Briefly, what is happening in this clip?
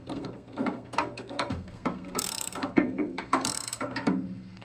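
Ratchet wrench clicking rapidly as bolts are run down, clamping thin brass shims between the jointer's base and casting.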